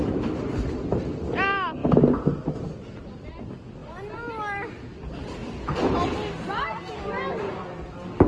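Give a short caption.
Bowling-alley clatter: sharp knocks and crashes of balls and pins.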